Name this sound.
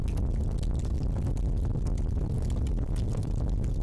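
meme audio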